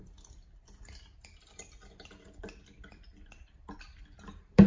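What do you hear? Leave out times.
Water poured from a glass bottle into a clear plastic cup, splashing and trickling unevenly as the cup fills.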